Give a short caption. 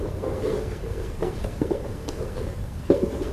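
A white shoelace being threaded and pulled through the eyelets of a Nike Dunk High's leather upper: soft rubbing and rustling of lace on leather, with a few sharper clicks and taps of handling.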